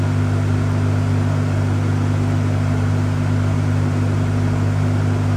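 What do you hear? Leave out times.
Steady low electrical hum with a faint even hiss, unchanging throughout, typical of aquarium equipment running.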